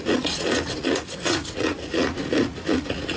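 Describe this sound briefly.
Hard ice being chewed close to the microphone.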